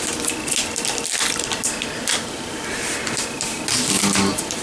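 Scattered light clicks and crinkles of plastic candy packaging being handled and opened, the loudest click about a second in.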